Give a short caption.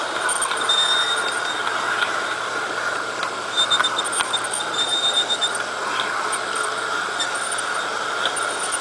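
LGB G-scale model streetcar running along garden-railway track.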